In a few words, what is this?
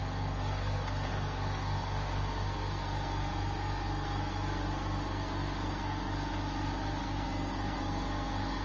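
motor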